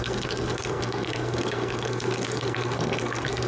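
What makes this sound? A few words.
deep frying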